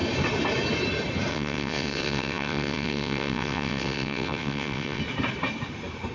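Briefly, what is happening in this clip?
Freight train passing at speed, its wagon wheels clattering steadily over the rail joints.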